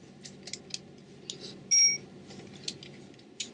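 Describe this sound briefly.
Small screws being driven into a smartphone's plastic back frame with a small screwdriver: scattered light clicks and ticks.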